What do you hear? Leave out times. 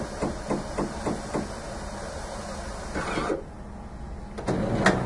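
Jura GIGA XJ9 bean-to-cup coffee machine frothing and dispensing milk for a cappuccino: a quick, even pulsing over a steady hiss.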